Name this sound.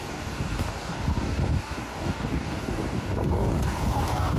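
wind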